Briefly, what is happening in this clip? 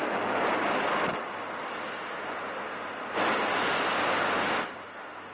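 Loud, dense rushing industrial din from a steam locomotive works' erecting shop while fitters strip an engine, over a steady low hum.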